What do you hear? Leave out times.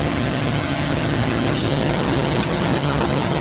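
Snack packaging line running: a dense, steady machinery noise with a low hum.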